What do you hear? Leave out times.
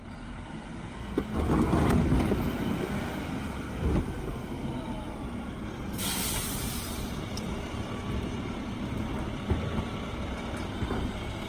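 Mack MRU garbage truck with a Heil Formula 5000 rear-loader body pulls up, its engine loud as it nears.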